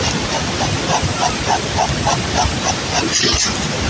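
Fineliner pen hatching on kraft paper: faint, quick scratchy strokes at about three a second, with two louder scratches about three and a half seconds in.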